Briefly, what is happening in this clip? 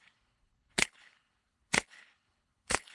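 Suppressed MP5-pattern carbine with a home-built Form 1 suppressor, fired in steady semi-automatic.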